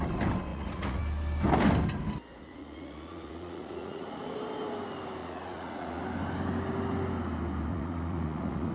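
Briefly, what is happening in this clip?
Peterbilt front-loader garbage truck with a McNeilus body running while its automated arm lifts and dumps a wheeled trash cart into the carry-can: engine hum with repeated metal clanks and bangs and sharp air hisses.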